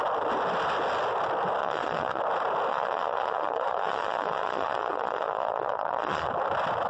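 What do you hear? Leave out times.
Steady rushing wind noise on the microphone from moving along a road, with no engine note standing out.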